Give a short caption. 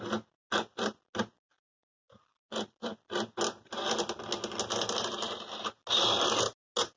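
Steel knife blade scraping by hand in a string of short rasping strokes that stop and start, with brief silences between them.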